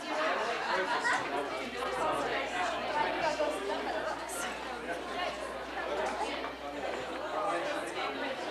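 Many people talking at once in a large room: the indistinct, overlapping chatter of a crowd of guests greeting one another, with no single voice standing out.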